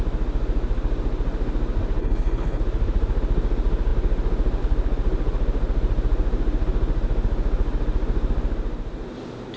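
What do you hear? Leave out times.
Encon Imperial ceiling fan's motor running with a steady low hum.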